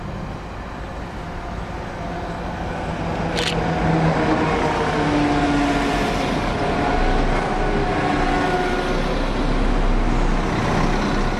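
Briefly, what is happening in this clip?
Class 172 Turbostar diesel multiple unit running into the station and drawing to a stop. The wheels and underfloor diesel engines grow louder as it approaches, with thin wavering squeals as it slows.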